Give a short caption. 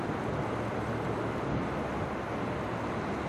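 A Great Lakes bulk carrier passing close, its hull pushing a steady rush of water along its side over a low hum from the ship, with wind on the microphone.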